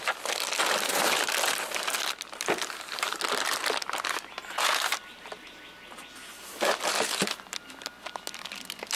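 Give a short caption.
Plastic bags and brown kraft packing paper crinkling and rustling as gloved hands rummage through a cardboard box of bagged parts, in irregular bursts with short pauses between them.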